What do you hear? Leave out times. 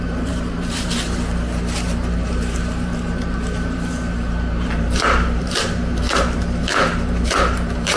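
Plastic packaging crinkling and rustling as it is handled.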